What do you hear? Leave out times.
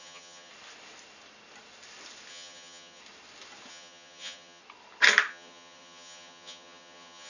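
Curly hair being handled and brushed up into a clip, soft scratchy rustling through the hair.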